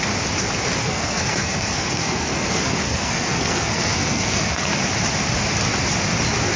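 Steady rain, an even hiss, with one sharp click near the end.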